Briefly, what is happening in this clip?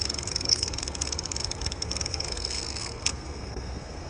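Spinning reel being cranked while playing a hooked carp.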